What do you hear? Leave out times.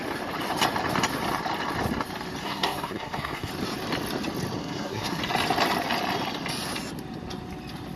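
Crawler excavator running, its hydraulic rotary driver turning a steel ground screw pile into stony ground.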